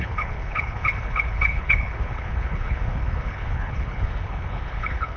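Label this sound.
bird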